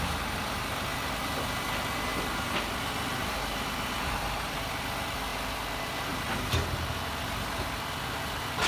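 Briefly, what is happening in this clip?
Garbage truck's diesel engine running steadily while its truck-mounted Hiab crane works, with several sharp knocks.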